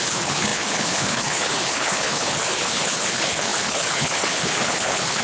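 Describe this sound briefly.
Hail pelting a hot tub cover and patio surfaces, a dense, steady hiss of countless small impacts.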